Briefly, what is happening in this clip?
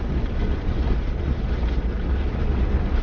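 Suzuki Jimny heard from inside the cab, driving slowly along a rutted dirt track. Its engine and tyres make a steady low drone, with scattered knocks and rattles as it bumps over the ruts.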